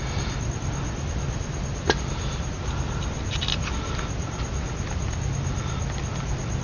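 Small handling noises from a brake job, with one sharp click about one and a half seconds in and faint rustling near the middle, over a steady low hum.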